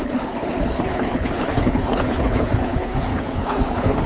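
Specialized Turbo Levo e-mountain bike riding over a rocky dirt trail: a steady rumble and hum from the knobbly tyres, with light rattling and clicks from the bike over the bumps.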